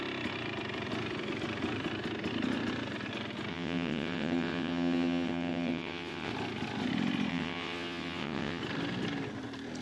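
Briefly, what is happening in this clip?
KTM XC 300 TBI single-cylinder two-stroke dirt bike engine blipping and revving up and down at low speed through tight woods.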